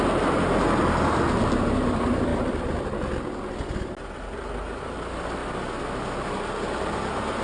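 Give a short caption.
The engine of a 1926 Gotfredson farm truck running on its first start in 30 years.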